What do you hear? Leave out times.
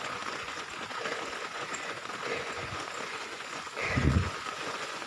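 Heavy rain falling steadily, with three dull low thumps.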